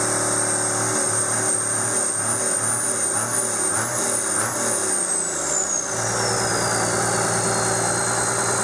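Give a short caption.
Komatsu S6D95L-1 turbocharged six-cylinder diesel engine running on a stand. It is held at raised revs with a high turbo whine that climbs slightly.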